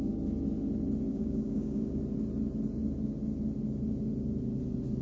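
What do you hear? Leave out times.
39-inch Nepalese wind gong played with a hard rubber ball mallet.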